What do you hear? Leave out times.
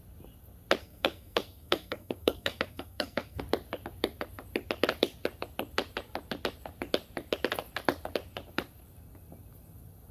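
Tap dancing.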